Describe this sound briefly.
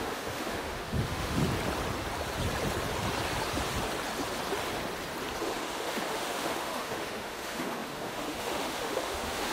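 Small river waves lapping on a gravelly shore, washing in one after another.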